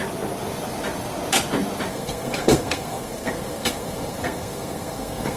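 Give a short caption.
Irregular light clicks and taps of clear polymer stamps being pressed onto card and set down on the table.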